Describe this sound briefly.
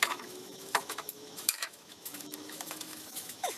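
Irregular small metallic clicks and clacks of adjustable pliers gripping and working a fitting under a truck's front end.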